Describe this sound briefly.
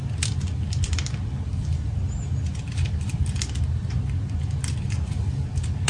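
Plastic action figure being handled and posed: scattered small clicks and taps from its joints and parts at irregular times, over a steady low hum.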